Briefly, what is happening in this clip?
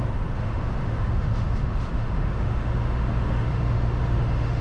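Kenworth W900L's diesel engine running steadily while the truck drives on a wet road, heard inside the cab.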